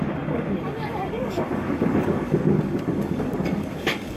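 Loud steady rumbling background noise, with two sharp clicks, about one and a half seconds in and near the end.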